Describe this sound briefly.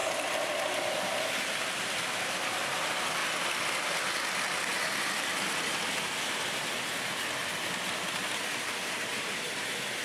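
Many battery-powered Plarail toy trains running at once on plastic track: a steady, dense whir and clatter of small motors, gears and wheels on plastic rails, swelling now and then as a train passes close by.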